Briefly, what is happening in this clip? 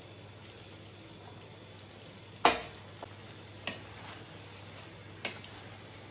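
A wooden spatula knocking against a metal cooking pan while spaghetti is tossed in it: five short sharp knocks.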